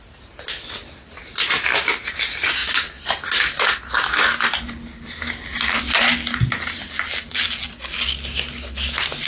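Crinkling and rustling of packaging being handled: a long, irregular run of short crackles.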